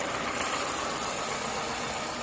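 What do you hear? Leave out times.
An engine with a failing big-end (connecting-rod) bearing running with a fast, steady rod knock, not related to detonation.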